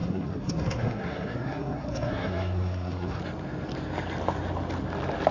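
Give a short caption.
A vehicle engine running with a steady low hum, over an even wash of outdoor noise.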